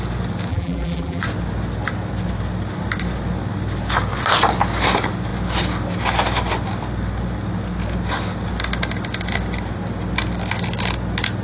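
Paper scissors snipping through printed card stock in short, irregular cuts, with a cluster of snips about four seconds in and a run of quick small snips in the second half. A faint steady low hum runs underneath.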